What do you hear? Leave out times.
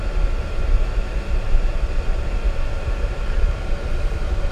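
Diesel air heater running steadily at level 6, its blower pushing a strong stream of air out of the hot-air outlet, with a low rumble and a faint steady whine.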